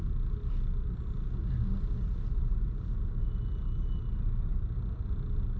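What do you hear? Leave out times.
Car idling in slow-moving traffic, heard from inside the cabin as a steady low rumble.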